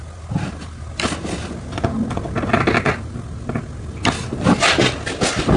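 Handling noise from a hot-staple plastic repair gun worked against a cracked snowmobile hood: irregular light clicks and taps, a few louder ones in the second half.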